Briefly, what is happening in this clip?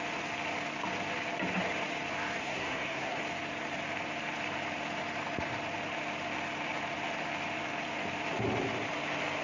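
Boiled black chickpeas frying in oil and spice paste in a wok: a steady sizzle, with scattered short knocks and scrapes of the spoon stirring them.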